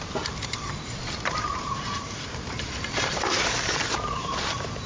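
Green bamboo stick being split lengthwise by hand: a few faint cracks, then a brief splintering crackle about three and a half seconds in.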